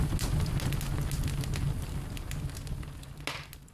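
Fireplace fire crackling, with scattered sharp pops over a low rumble, fading out toward the end, with one louder pop just before it dies away.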